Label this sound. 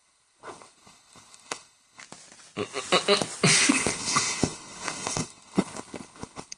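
fabric rustling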